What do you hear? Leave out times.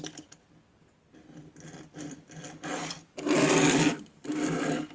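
Small die-cast metal toy vehicles handled on a wooden tabletop: sharp clicks and knocks of their metal and plastic parts.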